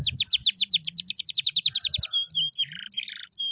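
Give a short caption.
Domestic canary singing: a buzzy opening.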